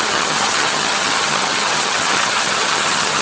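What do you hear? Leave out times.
Small mountain waterfall splashing down over rocks: a steady rush of falling water, its sound mostly high and hissy with little low rumble.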